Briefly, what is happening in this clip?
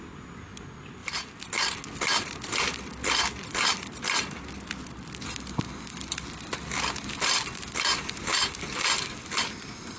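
Wood fire crackling.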